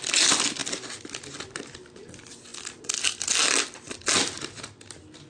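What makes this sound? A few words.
card pack wrapper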